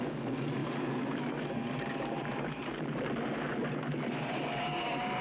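Film sound of a large fire burning, a dense steady crackling noise, after a split-second dropout at the very start. A held high tone sounds for about a second near four and a half seconds in.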